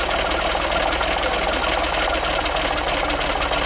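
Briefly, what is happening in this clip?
Truck diesel engine on a test stand idling steadily with a rapid, even diesel clatter, running on its first start after standing for years.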